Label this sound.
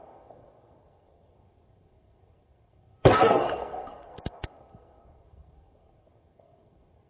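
revolver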